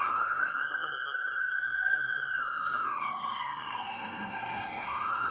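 Emergency vehicle siren wailing loudly. Its pitch jumps up sharply just after the start, falls slowly over about three seconds, then jumps up again about four and a half seconds in.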